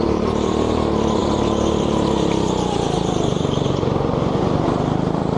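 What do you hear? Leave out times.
Petrol go-kart engine running hard, its pitch rising and falling as the kart accelerates and slows through the corners, with repeated high-pitched tyre squeal.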